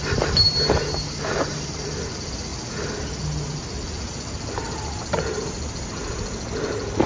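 A hiker's footsteps on a mountain trail: a few scattered steps at the start and again near the end, over a faint steady hiss.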